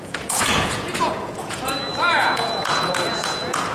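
Epee bout action: a sudden impact and shout about half a second in, then the electric scoring machine's steady high tone sounding for nearly two seconds, over yelling and a few sharp clicks.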